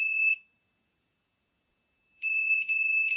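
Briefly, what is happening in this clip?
A homemade metal detector's buzzer beeping a steady high tone.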